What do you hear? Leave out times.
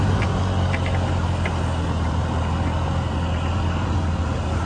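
Small scooter engine running under way on a gravel road, with a scatter of sharp ticks over its hum.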